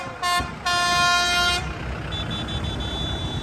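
Tractor horn honking: two short toots, then a longer blast of about a second, over the low running of tractor engines passing close by.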